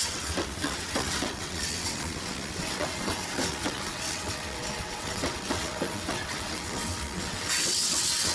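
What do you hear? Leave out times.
Freight train hopper cars rolling past close by: a steady rumble with rapid clicks and bangs of steel wheels over rail joints.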